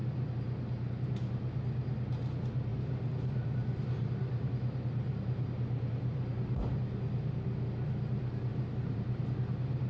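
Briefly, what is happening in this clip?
Steady low machine hum throughout.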